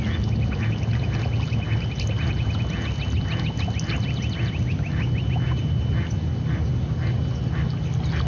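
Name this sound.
duck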